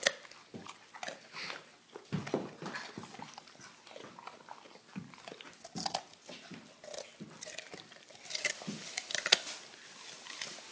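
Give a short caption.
Pit bull–basset hound mix dog biting and chewing a carrot, with repeated irregular crunches.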